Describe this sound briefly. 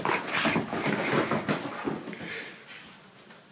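A dog in rough play, making short irregular dog noises amid scuffling and knocks.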